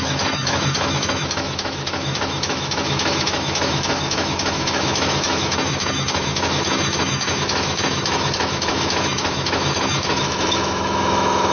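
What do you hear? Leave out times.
7 1/4-inch-gauge Corpet-Louvet 0-6-0 tank locomotive running on compressed air instead of steam, with a steady rapid mechanical beat from its cylinders and motion.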